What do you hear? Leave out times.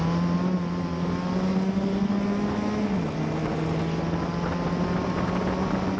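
In-car sound of a classic Formula Ford's Ford Kent 1600 four-cylinder engine at racing speed.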